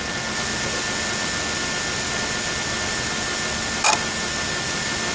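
Steady hiss with a faint hum from a camcorder's recording, with no other activity, and one short sharp click about four seconds in.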